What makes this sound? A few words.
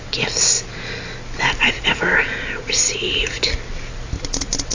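snow globe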